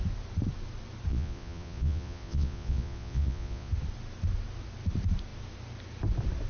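Computer keyboard keystrokes, about a dozen irregular dull thumps, over a steady low hum.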